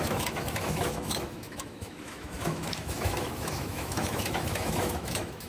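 YH009A-2 fully automatic plug crimping machine running: a busy, continuous clatter of clicks and knocks from its air-driven stations and conveyor.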